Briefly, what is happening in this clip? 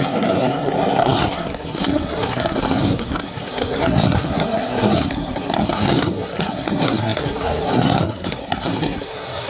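Plarail battery toy train running on plastic track, heard up close from a camera riding on it: a steady rattling whir from its motor and gears, with frequent clicks from the wheels over the rail joints.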